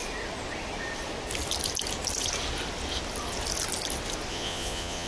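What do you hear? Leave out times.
Water from a garden hose trickling and dripping into a plant pot, faint.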